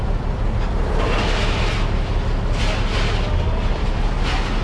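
Heavy diesel tow truck engine running steadily with a low rumble, with several short bursts of hiss over it.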